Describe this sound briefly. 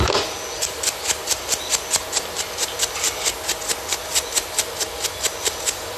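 A knurled threaded collar on a small metal fitting being turned by hand.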